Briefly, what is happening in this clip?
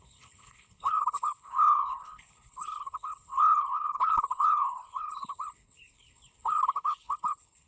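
Zebra dove (perkutut) giving its grating 'kerot' call: short, rapidly pulsed cooing phrases repeated in runs and singly.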